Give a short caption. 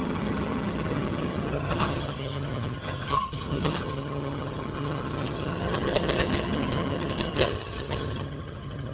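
LNG-fuelled automated side-loader garbage truck running, its engine pitch rising as it pulls forward.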